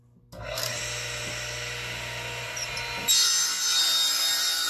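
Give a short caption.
Electric shop saws cutting plywood. A saw motor runs steadily.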